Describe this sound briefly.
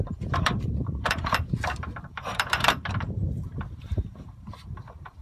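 Irregular knocks and clunks of an aluminium rear wing and its mounting brackets being handled and set against a car's hatch, over a steady low rumble.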